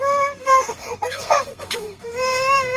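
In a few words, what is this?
child voice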